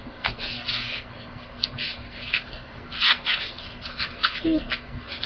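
Sheets of origami paper rustling and flicking as a stack is leafed through by hand, in short irregular crinkles, the loudest about two and a half seconds in.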